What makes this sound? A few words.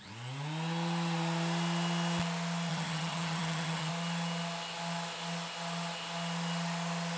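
orbital sander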